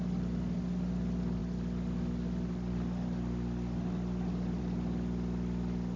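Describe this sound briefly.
Dental lab vibrator running with a steady electric hum, the device that shakes air bubbles out of freshly mixed dental stone and plaster.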